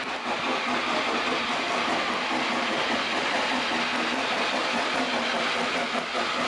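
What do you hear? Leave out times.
Saddle-tank steam locomotive No. 15 chuffing as it works a passenger train towards the listener.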